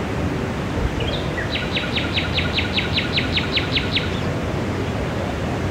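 A bird sings one faint phrase over steady background hiss. A short opening note is followed by a fast, even series of about a dozen identical sharp notes, about five a second.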